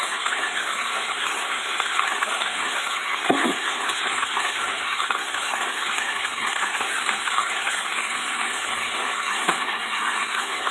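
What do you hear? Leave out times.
Crab legs deep-frying in a large pot of hot oil: a steady, dense sizzling and crackling of oil bubbling hard.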